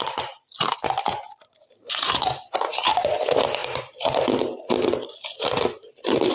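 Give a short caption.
Freezer frost and ice crunching in a fast, irregular run of crisp crunches, with some scraping.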